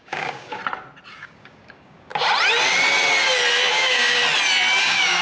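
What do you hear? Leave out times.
Makita XSH06 two-battery cordless 7 1/4-inch circular saw ripping full depth through pressure-treated 4x4, its motor pitch sagging and wavering under load.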